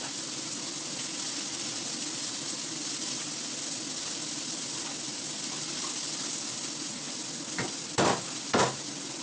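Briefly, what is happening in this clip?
Steady hiss throughout.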